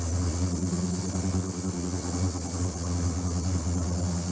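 A 72 kHz, 300 W ultrasonic tank system running with a resin container in its water: a steady low electrical hum with thin high-pitched tones above it, unchanging throughout.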